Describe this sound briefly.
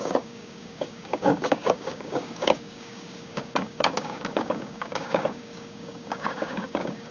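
Small plastic toy playset parts being handled.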